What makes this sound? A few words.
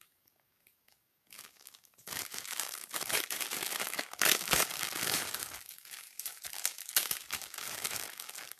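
plastic bag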